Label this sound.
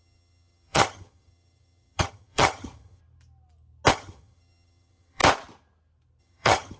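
pistol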